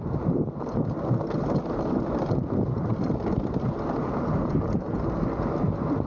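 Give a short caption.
Wind buffeting the microphone over tyre noise from a motorized bike riding over loose sand, gravel and rocks, with frequent small clicks and rattles.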